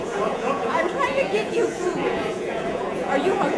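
Crowd chatter: many people talking at once in overlapping conversations.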